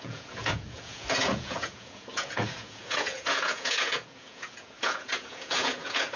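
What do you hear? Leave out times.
Hand tools and plumbing fittings being picked up and set down on a wooden deck, with plastic packaging rustling: irregular clinks, knocks and rustles.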